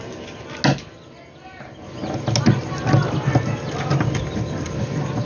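Handling noise inside a plywood incubator box lined with foil insulation: one loud sharp click about a second in, then from about two seconds in a run of lighter clicks and knocks as parts are fitted and adjusted by hand.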